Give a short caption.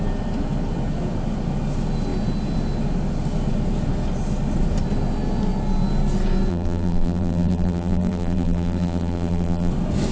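BKM 321 trolleybus running, heard from inside: a steady hum and road rumble from the electric traction drive.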